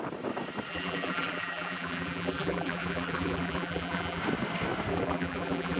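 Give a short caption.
Train passing close by: a loud, steady rumble of wheels on the rails that sets in abruptly.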